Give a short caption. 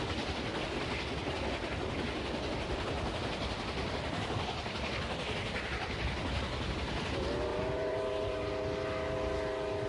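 Reading T-1 4-8-4 steam locomotive 2102 running with its train, a steady rumble and rail clatter.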